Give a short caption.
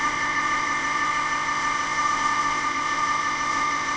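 Heat gun running steadily, a constant motor whine and hum over the hiss of its airflow, blowing hot air onto a circuit board to melt the lead-tin solder holding its components.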